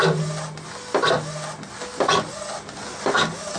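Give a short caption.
Epson Stylus Photo R1900 inkjet printer, converted for direct-to-garment printing, running a print job.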